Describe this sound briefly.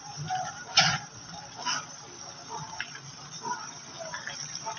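Noodles and vegetables sizzling steadily in a wok on a gas burner, with a metal spatula stirring and knocking against the pan.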